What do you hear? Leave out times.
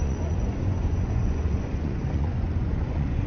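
Steady city street traffic noise: passing cars and buses make a continuous low rumble.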